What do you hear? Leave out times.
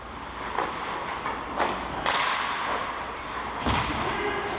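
Ice hockey play in an echoing indoor rink: skates scraping across the ice over a steady low hum.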